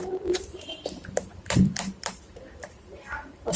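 Metal spoon clicking against the side of a glass bowl as thick besan batter is beaten: a run of irregular sharp clicks, a few a second.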